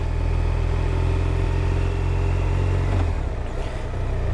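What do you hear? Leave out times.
BMW R1200RT's boxer-twin engine running as the motorcycle rides along.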